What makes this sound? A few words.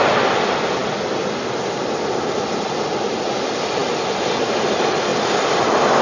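sea waves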